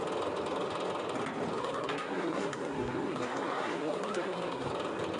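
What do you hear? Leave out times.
Powered log splitter running steadily while logs are driven through its steel wedge.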